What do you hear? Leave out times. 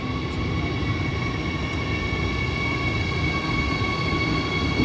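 Electric regional train approaching on the station track.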